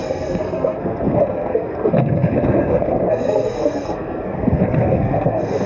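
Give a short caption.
Scuba regulator breathing underwater.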